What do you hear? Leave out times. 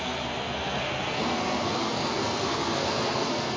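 Boeing C-17 Globemaster III's four Pratt & Whitney F117 turbofan engines running on the ground, a steady jet hum and whine.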